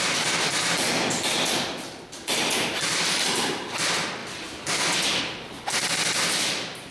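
Airsoft guns firing fully automatic, about six bursts of roughly a second each in quick succession, stopping just before the end.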